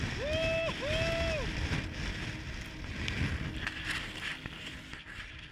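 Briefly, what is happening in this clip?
Strong wind buffeting and rushing over the camera microphone, with a deep rumble.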